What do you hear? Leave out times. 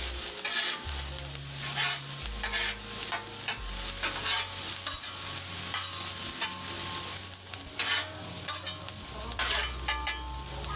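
Chopped bell pepper and onion sizzling on a hot Blackstone flat-top griddle, with metal spatulas scraping and clicking against the steel cooktop many times as the vegetables are stirred and turned.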